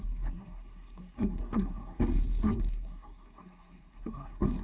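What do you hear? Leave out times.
A canoe's hull knocking and scraping over river stones in shallow water, with water moving around it. The knocks come scattered and irregular.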